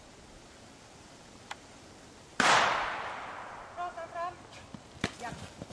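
A single loud gunshot about two and a half seconds in, with a long echo dying away over the next second or so. This is the kind of shot fired in the gunfire part of a dog temperament (MH) test to check the dog's reaction to the bang. Short voice sounds follow about a second later, then a sharp click.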